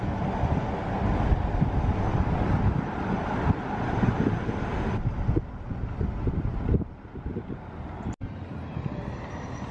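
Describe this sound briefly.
Road and wind noise of a car driving at speed, heard from inside the cabin, steady throughout.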